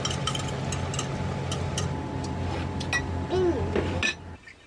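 Dishes and kitchen utensils clinking and tapping in a string of sharp knocks over a steady low hum, cutting off suddenly near the end.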